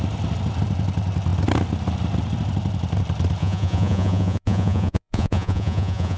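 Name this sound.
motorcycle engine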